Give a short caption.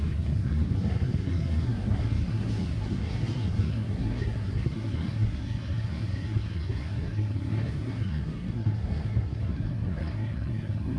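Double-stack intermodal freight cars rolling past over a grade crossing: a steady rumble with wheels clacking over rail joints.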